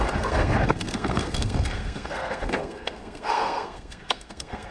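Mountain bike riding down a dirt trail: wind rumble on the mic and tyre noise, with sharp clicks and rattles from the bike over roots and rocks. The rumble eases about three seconds in.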